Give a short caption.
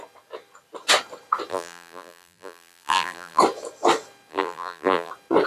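Close-miked eating sounds: irregular wet bites and mouth clicks.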